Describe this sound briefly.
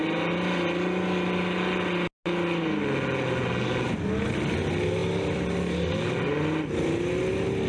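A demolition derby car's engine heard from inside its stripped cabin, revving up and falling back again and again as the car is driven hard.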